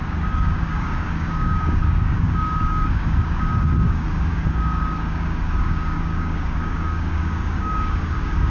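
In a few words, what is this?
reversing alarm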